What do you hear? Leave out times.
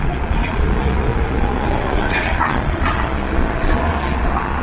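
Tatra KT4 trams running over a tram junction: a steady rumble of wheels on rail, with several irregular sharp clicks and knocks as the wheels cross the rail joints and switches.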